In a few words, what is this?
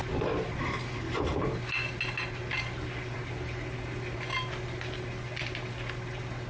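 coffee machine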